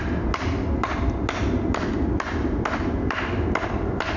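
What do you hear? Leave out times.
A wooden baton strikes the spine of the Silver Fox Bushcraft Knife, driving the blade down through a log to split out a spoon blank. Each blow is a sharp, ringing knock.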